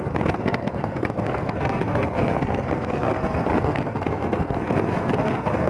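Steady road and wind noise from a car driving along, with wind buffeting the microphone.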